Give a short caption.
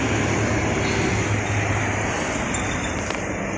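Steady low mechanical rumble with a faint hum.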